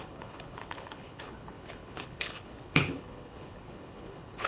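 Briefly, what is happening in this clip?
Journaling supplies handled over a paper journal: a glue stick and metal tweezers make scattered light clicks and taps.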